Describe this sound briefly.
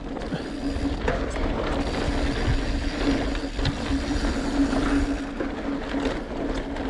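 Norco Torrent Steel mountain bike rolling down a dirt singletrack trail: a continuous rumble of tyres and wind on the microphone, scattered knocks and rattles over bumps, and a steady humming buzz that swells and fades.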